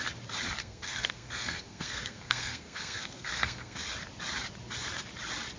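A large brush scrubbing pigment into cloth with quick back-and-forth strokes, about three a second, each a soft bristly rasp.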